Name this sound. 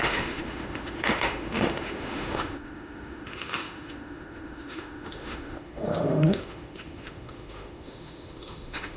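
eating chicken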